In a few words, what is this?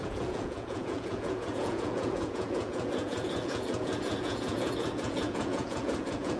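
tractor engine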